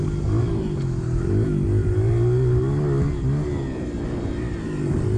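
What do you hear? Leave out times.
Youth dirt bike engine being ridden hard, its pitch rising and falling continuously as the throttle opens and closes.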